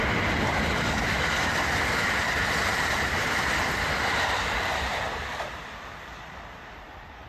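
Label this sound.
train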